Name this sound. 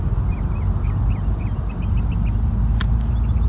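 golf club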